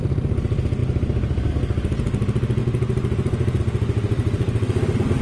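Motorcycle engine running as the bike rides off at low speed, a steady rapid pulsing beat from the exhaust.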